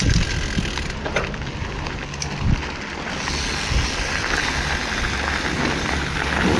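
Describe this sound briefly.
Commencal Supreme DH29 downhill mountain bike being ridden, heard from a GoPro on the bike.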